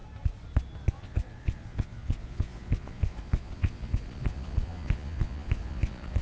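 Barber's hands working a man's head in a head massage: sharp, evenly spaced strokes about three a second, each a short thud.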